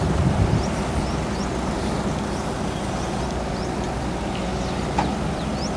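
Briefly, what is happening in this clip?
Steady low hum of distant diesel construction machinery running, with birds chirping in short, repeated upward notes.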